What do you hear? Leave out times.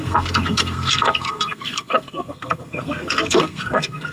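Irregular sharp clicks and taps of chickens' claws and beaks on the wooden slats of a plank coop as a young rooster moves about.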